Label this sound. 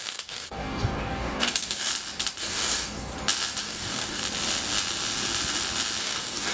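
welder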